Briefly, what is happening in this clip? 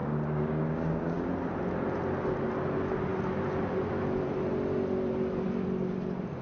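Busy road traffic: a steady wash of passing vehicles.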